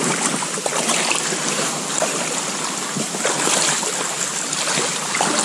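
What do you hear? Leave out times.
Rubber wading boots sloshing and splashing through shallow water and flattened reeds, with grass and reeds rustling against the inflatable boat as it is led along, and wind on the microphone.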